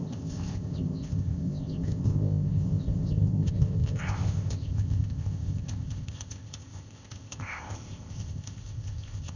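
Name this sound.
hand tools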